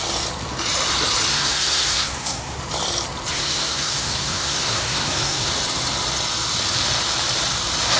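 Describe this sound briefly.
A soap-soaked sponge squeezed and rubbed in thick foamy bathwater: a steady crackling fizz of soap suds, with squishing and water running off the sponge.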